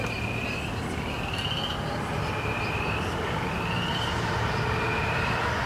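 A frog calling at night, a short rising call repeated about every second and a quarter, over a low steady rumble. A faint steady tone comes in about halfway through.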